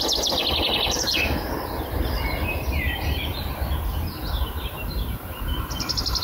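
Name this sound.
bird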